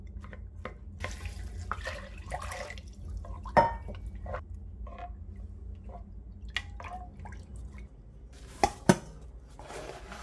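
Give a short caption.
A plastic rice paddle stirring cooked rice in water in a rice cooker's inner pot: water sloshing and dripping, with the paddle scraping and clicking against the pot. A few sharp knocks stand out.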